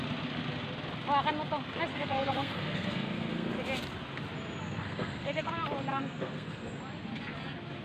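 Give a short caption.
Motorcycle engine running close by with a steady low rumble, with people's voices talking over it.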